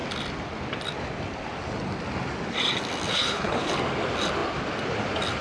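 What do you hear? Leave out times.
Wind on the microphone over surf washing against the jetty rocks.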